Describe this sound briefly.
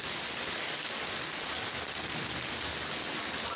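Footsteps through dry fallen leaves: a steady crackling rustle with scattered crunches.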